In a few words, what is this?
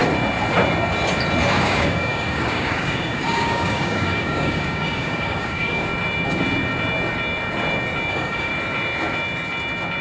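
freight train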